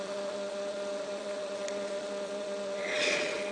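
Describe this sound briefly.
Steady electrical hum made of a few fixed tones.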